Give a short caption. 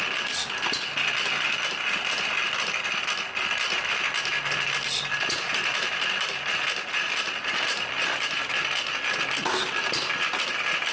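Novo vertical hit-and-miss engine with hot-tube ignition running, giving a fast, even mechanical clatter with a few louder knocks standing out.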